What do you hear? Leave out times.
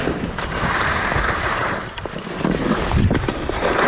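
Skis scraping and hissing over groomed snow, swelling louder several times as the skier turns.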